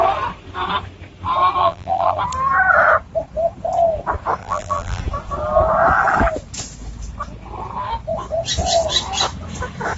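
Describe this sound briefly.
Ayam Cemani chickens clucking.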